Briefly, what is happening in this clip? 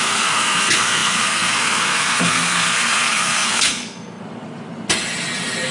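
Lens spin coater running during the coating step.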